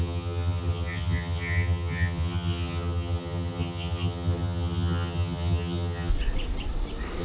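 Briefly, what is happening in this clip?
Insects buzzing steadily in rural hillside surroundings, with short chirping trills repeating over the buzz.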